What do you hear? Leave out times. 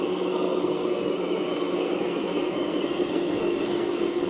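Radio-controlled model construction machinery running with a steady, slightly wavering hum of motors and drive.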